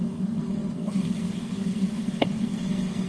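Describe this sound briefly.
Minced meat and chopped vegetables sizzling in a small pot while a wooden spatula stirs and scrapes through them.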